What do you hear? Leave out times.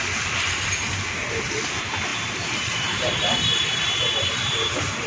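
Steady hiss of water spraying from a garden hose onto a bull and the wet floor as it is bathed.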